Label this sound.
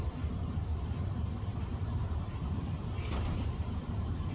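hot tub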